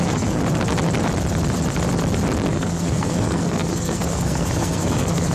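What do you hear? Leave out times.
MT-03 gyroplane in flight, heard from on board: its engine and pusher propeller make a steady drone, with wind rush over it.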